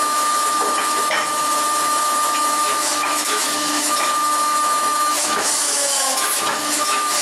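Hydraulic pump and electric motor of a homemade 40-ton forging press running with a steady whine, dipping slightly in pitch about five and a half seconds in. Scattered sharp clicks of steel tongs and the steel plate knocking against the dies.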